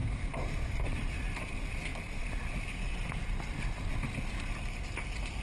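Steady low rumble of a sportfishing boat's engine under the rush of water along the hull and wind on the microphone, with a few sharp clicks scattered through it.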